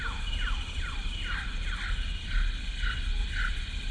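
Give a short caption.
A chorus of animal-like chirping calls.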